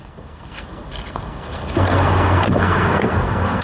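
A few footsteps and knocks as a person climbs out of a car and moves to its rear door, over a steady rushing noise with a low hum that comes in about halfway through.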